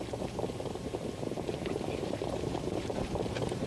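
Hoofbeats of a field of Standardbred harness horses coming up to the start: a dense, irregular low patter that grows slowly louder.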